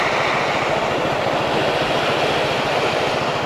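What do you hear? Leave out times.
Suzuki DR 200 Djebel's single-cylinder engine running at a steady pace while riding, under heavy wind rush over the microphone.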